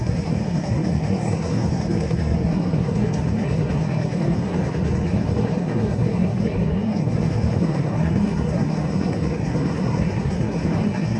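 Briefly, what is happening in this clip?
John Deere 650 compact tractor's three-cylinder diesel engine running steadily as the tractor works a rear blade through brush.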